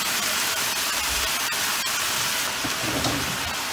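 Cabbage frying in bacon grease in a pan: a faint, steady sizzle with scattered small crackles.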